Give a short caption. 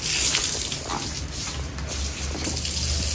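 Water from a garden hose spraying and splashing onto wet dogs and a concrete floor, a steady hiss.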